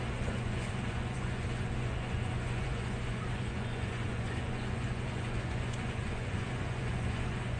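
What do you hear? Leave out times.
Steady low background hum under an even hiss, unchanging throughout.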